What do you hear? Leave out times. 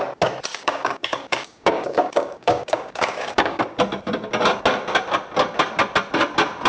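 Hard plastic containers and kitchen items clattering and clinking as they are handled and set down while a fridge is stocked, a rapid, continuous run of sharp knocks and clinks.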